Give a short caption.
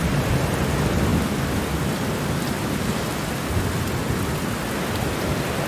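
Steady rain falling, with low rumbles of thunder rolling in several times.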